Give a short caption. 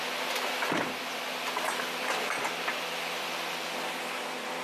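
Steady hum of a giant fan heater running, with knocks and clatter of gear being moved and handled.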